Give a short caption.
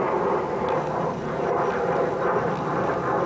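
A steady engine drone with a faint hum in it, swelling and fading a little.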